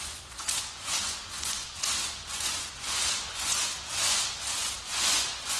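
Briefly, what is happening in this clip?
Paint roller on an extension pole rolling wet epoxy floor paint across bare concrete.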